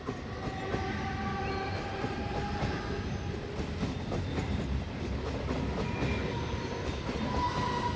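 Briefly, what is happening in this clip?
A 15-car Mumbai suburban electric multiple unit accelerating from standstill past the platform. Wheels click and rattle over the rail joints under a loud rumble, with short electric whines from the traction equipment.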